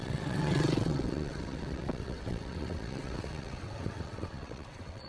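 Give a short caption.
Motorcycle engine running steadily while riding along a road.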